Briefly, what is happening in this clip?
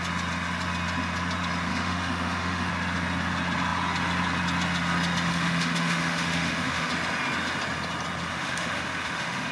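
New Holland T6070 tractor's diesel engine running steadily while working a round baler.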